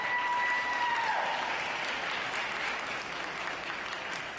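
Crowd applauding, slowly fading. One long shrill note from a spectator holds over the clapping and falls away just over a second in.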